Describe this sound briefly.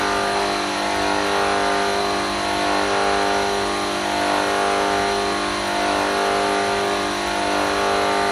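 A small electric pressure-washer pump, the kind used to jet-clean an air conditioner evaporator.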